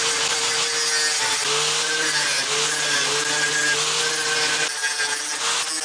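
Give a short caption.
Angle grinder with a thin cutting disc cutting into a steel plate, a continuous harsh grinding hiss over the motor's whine, which dips and recovers as the disc bites into the metal.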